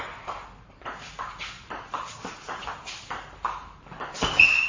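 Table tennis rally: the ball clicks sharply off the bats and the table, about two to three hits a second at an uneven pace. About four and a half seconds in comes a louder, short high-pitched sound.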